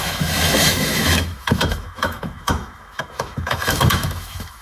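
Rustling as an original car seat belt is drawn out, followed by a series of sharp clicks and knocks from the belt's metal tongue and buckle hardware, the loudest about three and a half seconds in.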